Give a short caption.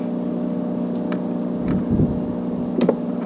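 Battery wiring harness being handled.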